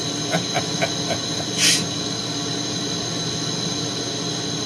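Propane-oxygen glassworking torch hissing steadily as its flame heats the end of a clear glass rod. A few faint clicks come about half a second to one and a half seconds in, and a short sharp hiss near two seconds.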